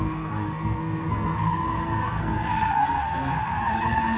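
BMW 3 Series sedan drifting: its tyres squeal continuously while the engine's revs rise and fall through the slide.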